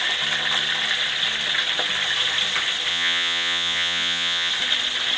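Pandan-wrapped chicken wings deep-frying in hot oil in a wok, a steady sizzle, with light clicks of metal tongs turning them against the pan.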